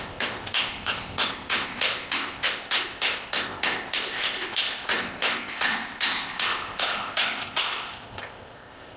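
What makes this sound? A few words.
hammer and chisel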